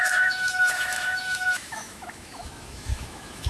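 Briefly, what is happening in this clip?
Farmyard birds calling.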